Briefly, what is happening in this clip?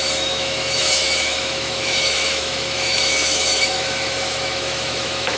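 Table saw running steadily, with several separate passes of cutting noise as half-inch plywood door panels are fed through the blade and trimmed to size, shaving off thin strips.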